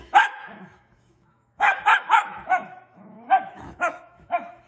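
Miniature schnauzer barking sharply, about nine barks: one single bark, then a quick run of four, then several more spaced about half a second apart.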